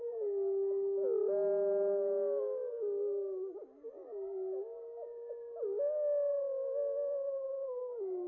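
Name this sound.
wolf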